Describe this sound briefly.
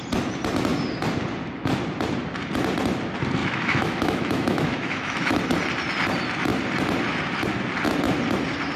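Aerial fireworks going off in a continuous barrage: dense, rapid bangs and crackling bursts without a pause.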